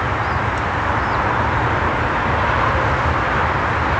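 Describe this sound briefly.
Steady background rumble and hiss of distant road traffic, with a few faint, short high chirps from small birds.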